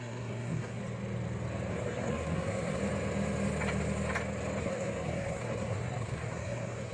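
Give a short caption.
Tractor's diesel engine running steadily, heard from inside the cab.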